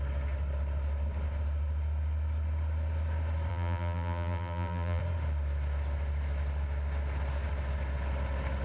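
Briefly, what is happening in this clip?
Harley-Davidson V-twin motorcycle engine running steadily at highway cruising speed, with wind and road noise rushing over the microphone.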